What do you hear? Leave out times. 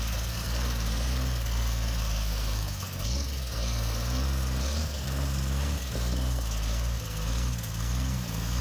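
Unimog truck engine running under load at low revs as it drives through mud and climbs a steep dirt bank.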